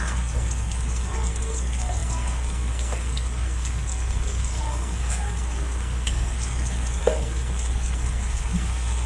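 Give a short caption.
Tofu cubes frying in shallow olive oil in a nonstick wok: a steady sizzle with scattered small crackles and pops. There are a few light knocks.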